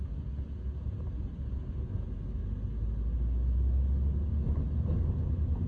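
Loud, steady low rumble of a car driving slowly, heard from inside the cabin.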